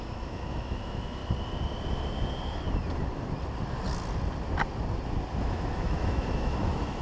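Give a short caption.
Motorcycle engine accelerating through the gears.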